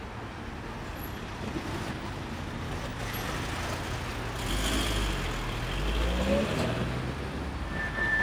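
Car traffic passing close on a city street. About halfway through, a car engine rises in pitch as it accelerates past. A short high-pitched squeal comes near the end.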